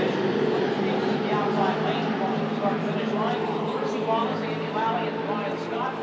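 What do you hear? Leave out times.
A pack of NASCAR Camping World Truck Series race trucks running at full throttle past the catchfence on a restart, their V8 engines very loud.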